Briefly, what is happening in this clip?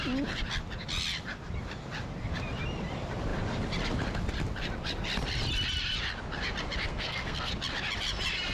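A flock of black-headed gulls calling repeatedly as they wheel and flap close around someone feeding them, over a steady low rumble.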